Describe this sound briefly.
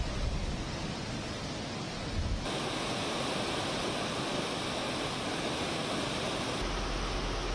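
Floodwater of a swollen, muddy river rushing and churning, a steady dense noise of turbulent water that changes abruptly at several cuts between shots.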